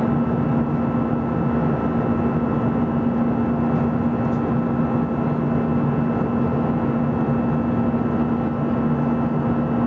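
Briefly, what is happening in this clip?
Steady in-flight cabin noise of an Airbus A320-214, heard from inside the cabin beside the wing: its CFM56-5B turbofan engines and rushing airflow make an even, unchanging drone. A constant low hum sits above it, with fainter steady tones higher up.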